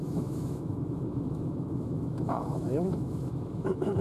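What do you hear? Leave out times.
Steady low road and tyre rumble inside the cabin of a Renault ZOE electric car driving on a wet road at about 72 km/h.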